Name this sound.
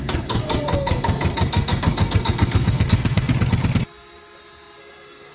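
drone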